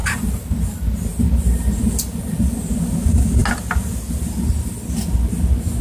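Light handling noise: a few faint clicks and scratches from tape and a small tool being worked over a bare circuit board, the loudest a pair of clicks a little past halfway, over a low steady rumble.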